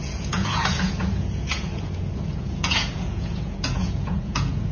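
Slotted metal spatula stirring lobster meat and onions in a small stainless-steel frying pan, scraping and clacking against the pan about five times.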